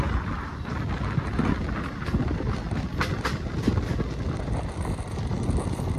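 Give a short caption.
Passenger express train running at speed, heard from aboard a coach: a steady rumble of the wheels on the rails, with scattered sharp clacks over the track.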